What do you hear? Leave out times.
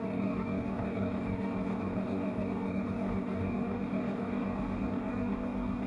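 DJI Phantom quadcopter's motors and propellers running in flight, heard through the GoPro mounted on the drone: a loud, steady hum.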